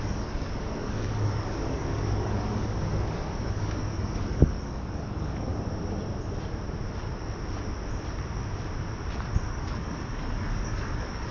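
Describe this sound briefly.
Insects singing.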